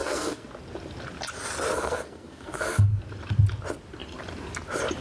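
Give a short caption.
Close-miked eating of bulgogi hotpot with wide glass noodles.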